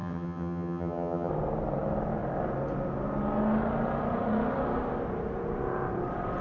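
Motorcycle engine running, getting louder about a second in, its note rising and falling a little as it revs.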